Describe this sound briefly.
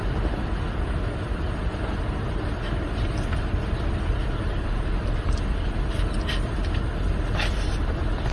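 Steady low rumble of a vehicle's running engine and cabin noise.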